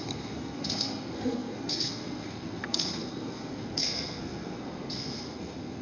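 A short hissing clink repeats evenly about once a second over a steady background hum, like a machine cycling.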